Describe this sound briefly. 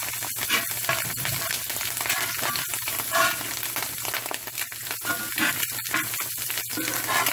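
Eggs sizzling as they fry in an Ozark Trail cast iron skillet, with a spatula repeatedly scraping and tapping on the pan bottom as the eggs are chopped and turned.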